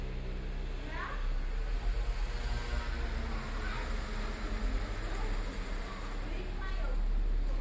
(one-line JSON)
{"title": "station de Vink langsrijdende sneltrein", "date": "2011-09-03 19:06:00", "description": "langsrijdende sneltrein, brommers\nfast rapid train coming along", "latitude": "52.15", "longitude": "4.46", "altitude": "4", "timezone": "Europe/Amsterdam"}